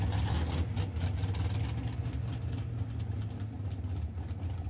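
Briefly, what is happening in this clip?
Drag-racing car engines rumbling steadily.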